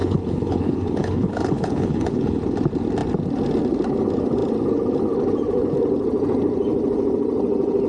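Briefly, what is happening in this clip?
Motorcycle on the move, its engine and steady rush of wind on the microphone.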